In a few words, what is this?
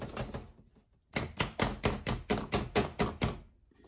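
glass jar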